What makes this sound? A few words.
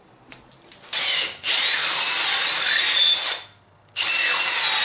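power drill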